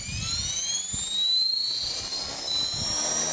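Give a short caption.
Align T-Rex 450 electric RC helicopter spooling up for takeoff.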